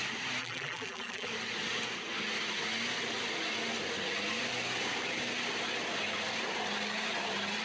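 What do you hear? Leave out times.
Off-road 4x4 engines labouring and revving on a steep loose-rock climb, a short-wheelbase Toyota Land Cruiser first, with a dense gritty noise of tyres working over loose stones.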